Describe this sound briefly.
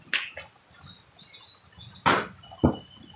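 Birds chirping in the background, with scattered knocks and thumps.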